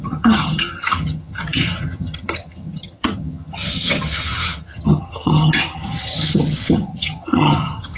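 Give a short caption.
Two people eating spicy instant noodles with metal forks: chewing and slurping, with sharp clicks of the forks and several short hissing breaths through the mouth.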